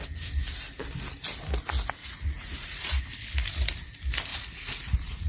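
Dry straw and grass crackling and tearing as a clump is pulled up by hand, with irregular soft low thuds underneath.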